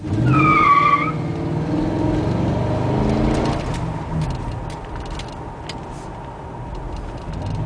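1994 Buick Roadmaster's LT1 V8 with Summit Turbo mufflers launching hard: a brief tire squeal about half a second in over the engine revving up. The engine then pulls on, its pitch climbing, dipping near the middle and climbing again.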